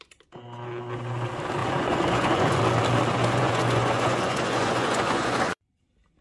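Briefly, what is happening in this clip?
Nutribullet blender running, pureeing softened guajillo and ancho chiles with garlic, onion and tomato into red enchilada sauce. A few clicks come just before the motor starts.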